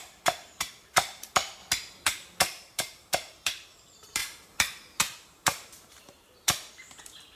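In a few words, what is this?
axe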